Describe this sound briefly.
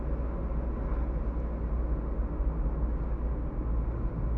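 Car driving along an asphalt road, heard from inside the cabin: a steady low rumble of tyres and engine.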